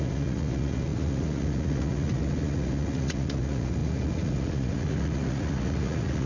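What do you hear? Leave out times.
Twin Pratt & Whitney Canada PT6A turboprop engines and propellers of a Beechcraft King Air 90 running at taxi power, heard inside the cockpit. A steady drone with a propeller hum whose pitch shifts a couple of times as the aircraft taxis.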